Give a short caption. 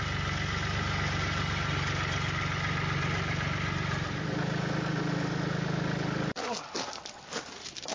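Massey Ferguson 240 tractor engine running steadily while the tractor is driven.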